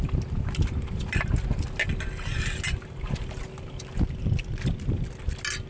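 Wind buffeting the microphone with a faint steady hum underneath, and a few short scrapes of metal spoons against metal bowls.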